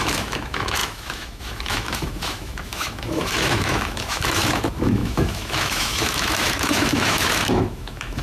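Clear plastic vacuum storage bag crinkling in irregular rustles as skeins of yarn are packed into it, loudest about six and a half to seven and a half seconds in.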